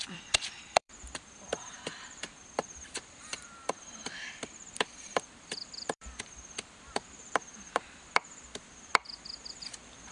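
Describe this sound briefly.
Pestle pounding red chilies and salt in a mortar.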